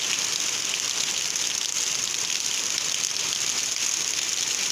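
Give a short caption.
Rain falling steadily on trees and wet ground, an even hiss without let-up.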